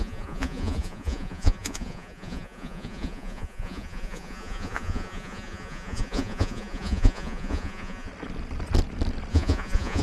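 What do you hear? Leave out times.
Mountain bike riding over dirt singletrack: a steady low rumble of tyres and frame on the trail, with frequent irregular knocks and rattles as the bike runs over roots and rocks.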